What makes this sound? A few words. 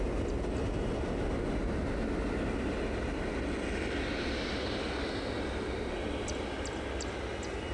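jet airliner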